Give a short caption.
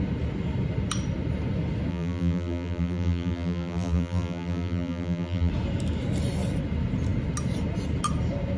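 A metal spoon clinking against a ceramic bowl now and then while stirring and scooping rice soup, over a steady low rumble.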